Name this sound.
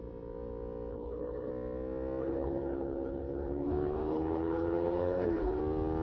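motorcycle engine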